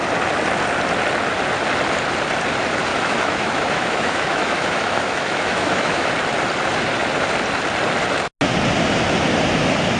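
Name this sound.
stream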